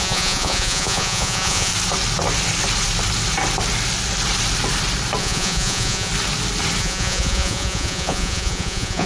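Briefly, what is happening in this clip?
Boiled mutton pieces sizzling as they fry in hot oil with browned onions in a metal pot. A wooden spoon stirs them.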